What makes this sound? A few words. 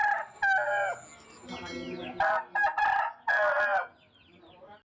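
rooster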